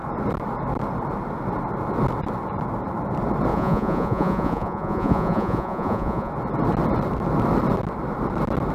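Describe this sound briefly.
Car driving in strong wind, heard from inside the cabin: steady road and wind noise that swells and eases a little.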